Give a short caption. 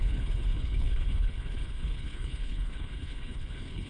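Helicopter cabin noise: a steady low rumble of engine and rotor that gradually grows quieter.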